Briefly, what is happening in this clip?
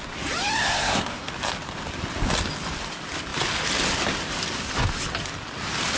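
Steady rain with wind on the microphone, broken by crinkling of a plastic raincoat and nylon tent fabric, several sharp knocks and a couple of brief squeaks as a dome tent is handled and pitched.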